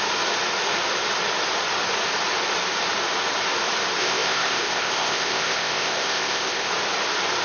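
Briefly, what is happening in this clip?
Small waterfall, the Ciucaș cascade on the Hășdate stream, pouring into a rock pool: a steady, even rush of falling water.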